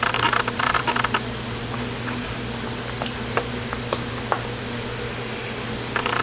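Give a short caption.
Soft rustling and scrabbling as three-week-old standard poodle puppies squirm against their mother's coat to nurse.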